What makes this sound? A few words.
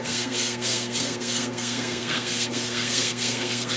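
leather wiping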